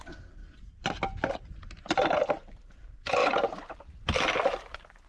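A pickaxe digging into wet stones and gravel, about five strokes roughly a second apart, each a knock followed by a rattle of shifting stones.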